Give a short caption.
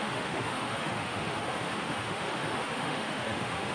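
Fast, shallow rocky stream rushing and splashing over boulders in small cascades: a steady rush of water.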